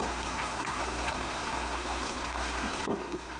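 Beef simmering in soy sauce in a stainless steel saucepan, bubbling and crackling with many small ticks as whole garlic cloves drop in. About three seconds in, a metal spoon knocks sharply against the pot, and the bubbling is quieter after it.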